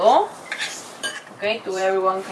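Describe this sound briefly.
Wooden spatula scraping and stirring a thick filling in a metal frying pan: a run of quick scrapes and clinks.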